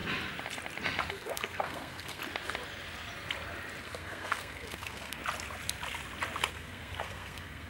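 Splashing footsteps through shallow muddy water, with many short, irregular clicks and cracks.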